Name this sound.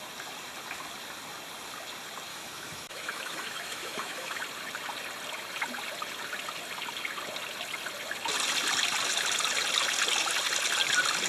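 trickling water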